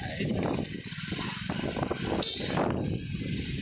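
Wind buffeting a phone microphone on a moving motorbike, with the bike's engine and road noise underneath, rising and falling in gusts.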